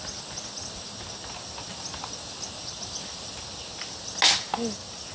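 Steady high-pitched insect drone (crickets) over quiet rural ambience, with one sharp loud knock about four seconds in and a smaller click a second later.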